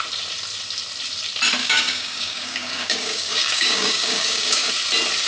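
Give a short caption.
A few separate clinks and knocks of metal kitchenware.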